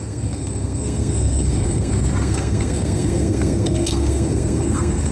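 Low steady rumble of a distant motor, with a few faint clicks about three and a half seconds in.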